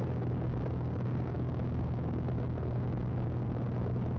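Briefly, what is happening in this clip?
Piston engine of an L-19 Bird Dog tow plane, a six-cylinder air-cooled Continental, running steadily at high power, heard from inside the cabin.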